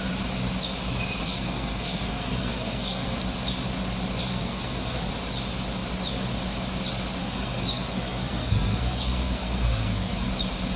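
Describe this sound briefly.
Steady low hum of an idling vehicle engine.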